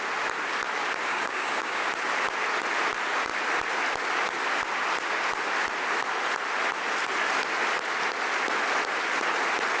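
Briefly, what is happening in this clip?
Audience applause.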